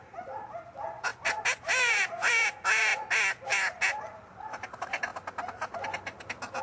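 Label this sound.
duck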